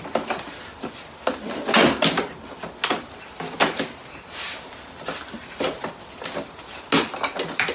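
Green plastic grass box parts of a Bosch Rotak 34-13 lawnmower being handled and snapped together: scattered plastic clicks and knocks, the sharpest about one and a half seconds in and again about three quarters of the way through.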